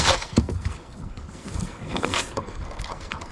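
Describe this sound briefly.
Water splashing and sloshing beside a small boat's hull as a cast net is worked in the water.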